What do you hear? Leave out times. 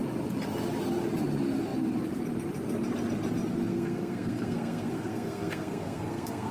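Steady low mechanical drone.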